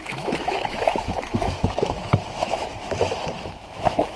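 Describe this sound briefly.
A hooked bass thrashing and splashing at the water's surface beside a small boat.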